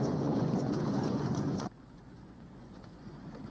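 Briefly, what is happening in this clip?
Battle din: a dense rushing noise of a fighting crowd that cuts in and out in loud stretches.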